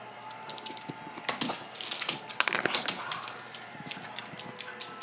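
Small terrier's claws clicking and skittering on a hardwood floor as it scrambles off: a quick, irregular run of taps, thickest about a second in and thinning out after.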